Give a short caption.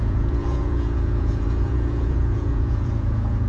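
Engine of a karakat all-terrain vehicle running with a steady low drone.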